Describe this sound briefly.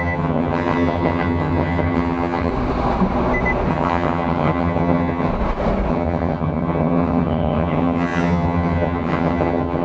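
Car interior driving noise: a steady low rumble of tyres on the road with the engine humming, its pitch wavering slightly with speed.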